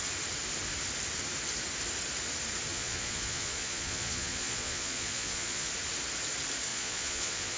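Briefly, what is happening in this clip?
Heavy shower rain falling steadily in a thunderstorm, an even hiss.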